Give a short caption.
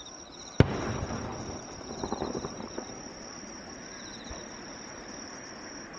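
Fireworks display.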